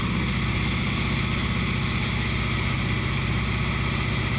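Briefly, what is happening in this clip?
Single-engine bush plane's piston engine and propeller running at a steady drone, heard inside the cockpit along with rushing air, as the plane descends toward landing.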